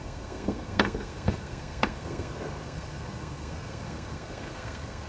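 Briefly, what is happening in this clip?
Potting soil being scraped and dug out of a large pot.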